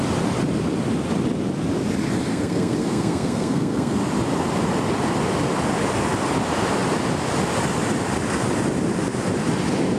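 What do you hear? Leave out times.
Atlantic surf breaking on a sandy beach and washing up the shore, a steady rush of waves, with wind buffeting the microphone.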